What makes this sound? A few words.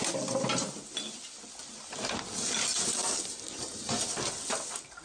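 clutter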